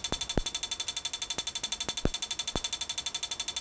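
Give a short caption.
High-voltage spark igniter firing a pulse jet's spark plug.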